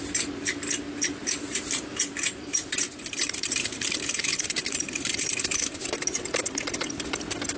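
Hydraulic bottle jack (Stark 50-ton) being pumped by its handle: a fast run of irregular metallic clicks and clinks, with a low steady hum through roughly the first half.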